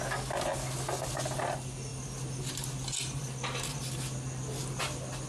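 Light plastic clicks and taps as the LED board and plastic front cover of a solar floodlight are handled, with one sharp click about three seconds in. A steady low hum runs underneath.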